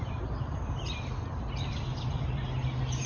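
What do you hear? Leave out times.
Outdoor ambience of birds calling now and then over a steady low hum and background noise.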